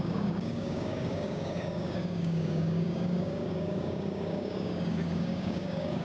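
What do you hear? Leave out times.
A steady engine drone whose pitch wavers slowly up and down, over background voices.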